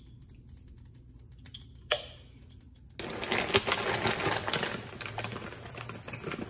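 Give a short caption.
A saucepan of water at a rolling boil, bubbling and popping, as dry fusilli is dropped in and clicks and splashes in the water.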